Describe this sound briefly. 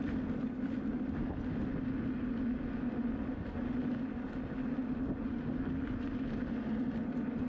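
Wind rushing over the microphone of a moving electric unicycle, a steady noise with a constant low hum underneath.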